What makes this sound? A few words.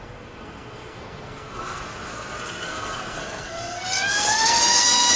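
electric motorcycle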